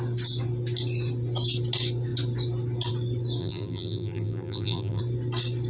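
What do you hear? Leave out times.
A toddler handling stiff picture-book pages.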